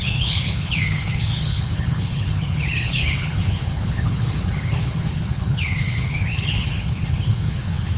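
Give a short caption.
Birds chirping: many short, high chirps scattered throughout, over a steady low rumble.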